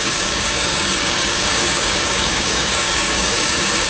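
Steady hiss and sizzle as hot water is poured slowly from a skillet into a hot pan of browned liver and onions, throwing off steam.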